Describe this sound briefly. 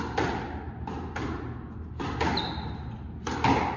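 Squash ball hit back and forth in a rally.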